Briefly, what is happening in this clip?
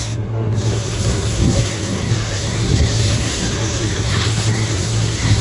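Garden hose nozzle spraying water through an air-conditioner condenser coil from the inside, rinsing dirt out of the fins.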